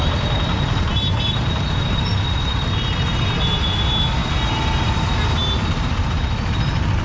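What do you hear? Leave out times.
Busy road traffic crossing the tracks: motorcycle and truck engines running in a steady rumble, with vehicle horns tooting on and off throughout.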